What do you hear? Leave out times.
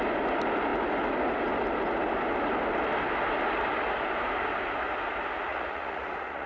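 Boeing C-17 Globemaster III's four turbofan jet engines running loud as the aircraft rolls along the runway.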